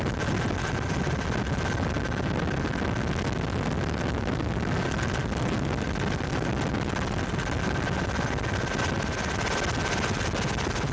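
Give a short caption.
Helicopter cabin noise in flight: the rotor and engine running steadily under rushing air, with a thin steady whine above it.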